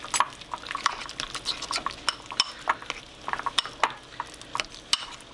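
A metal spoon stirring thick blue cheese and sour cream in a ceramic bowl, clinking and scraping against the bowl in quick irregular strokes.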